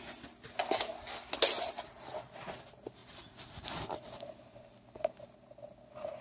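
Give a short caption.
Irregular rustling and scuffing close to the microphone.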